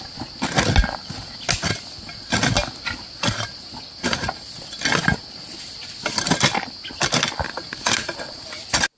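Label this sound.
knocking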